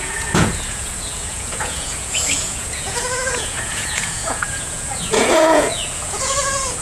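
A few short, faint wavering calls, the loudest about five and a half seconds in, over quiet outdoor background, with one sharp click about half a second in.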